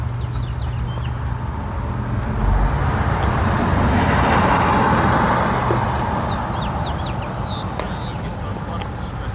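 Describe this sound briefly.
Distant children's voices calling across a ball field.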